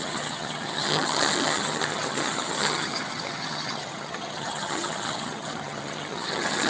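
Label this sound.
wind and water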